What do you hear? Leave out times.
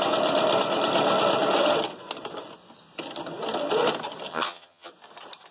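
Electric sewing machine stitching a seam through layered cotton fabric.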